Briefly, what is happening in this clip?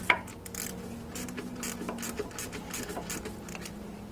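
Ratchet wrench with a 14 mm socket clicking in short, irregular runs as the belt tensioner bolt is worked loose.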